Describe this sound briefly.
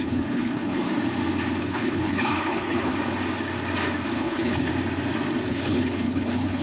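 Heavy diesel engines of a Demag H95 hydraulic shovel working at the rock face and a FAUN K85.5 dump truck standing by, running steadily and loud, with a few brief clatters of rock now and then.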